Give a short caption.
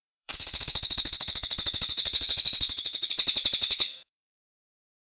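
Cililin, a songbird of the crow family, singing two long rolling trills.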